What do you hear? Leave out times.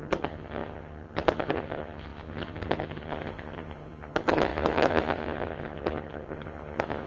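New Year's fireworks and firecrackers going off across a city. There are many sharp bangs and pops, some single and some in quick clusters, over a steady background of distant crackling and rumbling.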